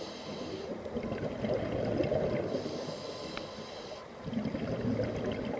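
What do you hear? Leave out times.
Scuba diver breathing through a regulator underwater.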